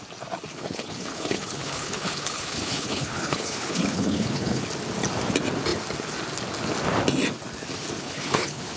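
Sliced onions sizzling and crackling as they fry in hot oil in a clay pan, stirred with a slotted spoon; this is the stage where the onions are fried until brown.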